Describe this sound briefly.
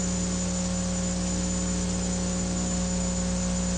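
Steady electrical mains hum with a faint hiss, unchanging throughout, with no other sound.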